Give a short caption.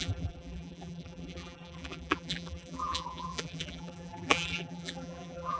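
Close chewing of dried fish and rice.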